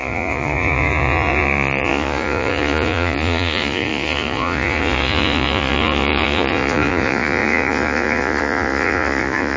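Car driving on a wet, rain-soaked road, heard from inside the cabin: a steady hiss of tyres and rain over a low engine hum.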